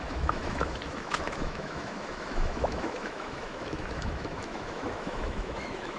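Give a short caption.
Fast, shallow mountain river rushing over a stony bed, with scattered splashes and clicks of a person wading across the current in waders.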